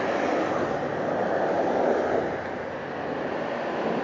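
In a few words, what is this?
wind noise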